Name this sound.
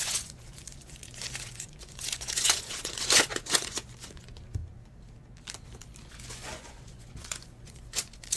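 pack wrapper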